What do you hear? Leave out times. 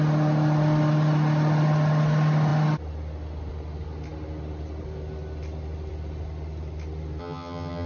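Light aircraft's piston engine and propeller droning steadily, heard from inside the cockpit during the takeoff run.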